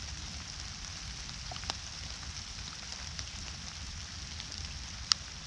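Light rain falling steadily, an even hiss with scattered drops ticking close by, the sharpest tick about five seconds in.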